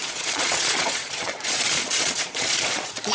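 Clear plastic bag crinkling and rustling in quick handfuls as a cardboard box is slid out of it, with a longer steady rustle near the end.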